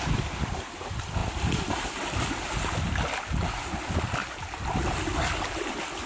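Water splashing and sloshing as children swim and kick through a shallow stream, with a steady low rumble of wind on the microphone and a few sharper splashes along the way.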